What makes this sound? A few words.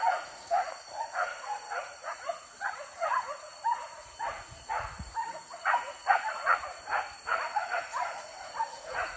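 dog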